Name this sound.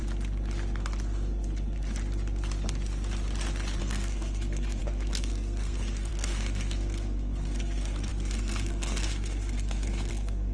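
wrapping film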